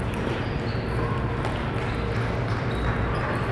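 Table tennis balls clicking off paddles and tables, scattered irregular knocks from many tables over a steady hum of hall noise.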